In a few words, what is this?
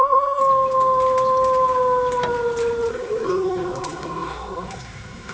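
howl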